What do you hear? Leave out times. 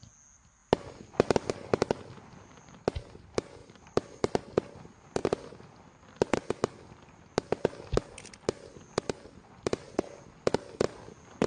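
Extra-large starmine fireworks finale.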